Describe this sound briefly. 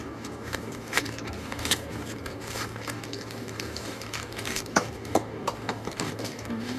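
Padded paper mailer being handled and opened by hand, crinkling and crackling, with many scattered sharp clicks.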